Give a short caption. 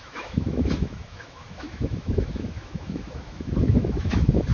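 Wind buffeting and handling noise on a phone's microphone.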